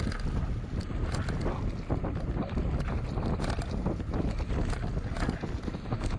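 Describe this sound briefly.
Wind rushing over the microphone of a mountain bike moving at speed, with the bike rattling and clicking steadily as it rides over rough trail.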